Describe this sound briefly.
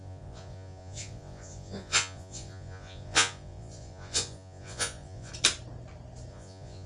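Scattered sharp, wet mouth clicks and smacks, about six spread over the stretch, over a faint low hum.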